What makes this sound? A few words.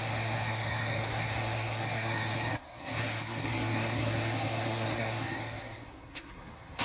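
truck engine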